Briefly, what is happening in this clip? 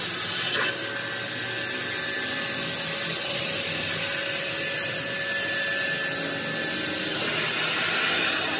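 CNC cutting torch hissing steadily as it cuts through steel sheet.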